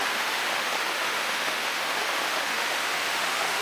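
Steady rain falling, an even hiss with no single drops or other sounds standing out.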